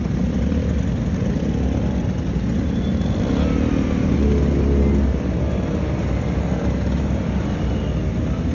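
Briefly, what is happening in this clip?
A long procession of motor scooters riding past one after another, their small engines running and revving.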